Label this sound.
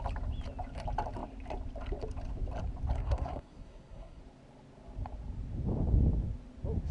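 outboard motor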